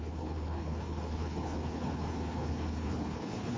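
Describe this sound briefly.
Heavy diesel tractor-trailer trucks running past at low speed with loaded semi-trailers: a steady low engine drone.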